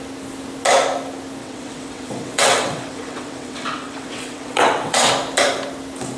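Wooden chess pieces set down on the board and the chess clock's buttons pressed as blitz moves are played: seven sharp knocks, some in quick pairs, over a faint steady hum.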